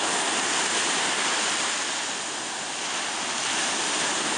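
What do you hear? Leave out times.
Rough, stormy sea surf: a continuous wash of breaking waves.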